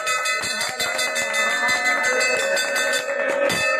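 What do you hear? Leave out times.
Hanging brass temple bell rung by hand in rapid, continuous strokes, so that each clang runs into a sustained metallic ring.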